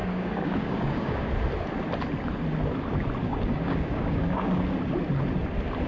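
Steady wind and water noise: wind on the microphone over waves washing on the shore.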